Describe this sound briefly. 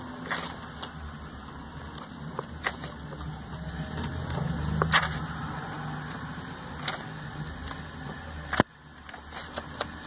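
Glossy catalogue pages turned by hand.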